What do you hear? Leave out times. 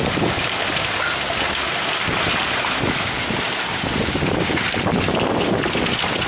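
Hailstorm: hail and heavy rain pelting down in a dense, steady hiss with scattered sharp ticks.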